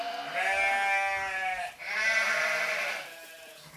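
Sheep bleating: two long, pitched bleats one after the other, the second starting about two seconds in and fading out a little after three seconds.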